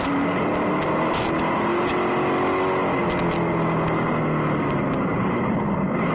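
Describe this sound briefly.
Vintage dirt-track race car's engine heard from inside the cockpit at racing speed.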